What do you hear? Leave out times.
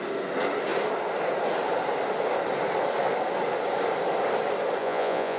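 JR Hokkaido 711 series electric train running, heard from the driver's cab.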